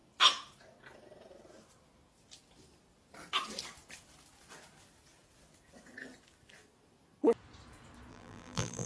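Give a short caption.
A dog barking in a few short, separate outbursts with pauses between.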